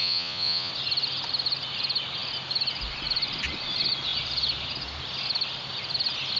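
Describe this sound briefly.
Steady outdoor animal chorus.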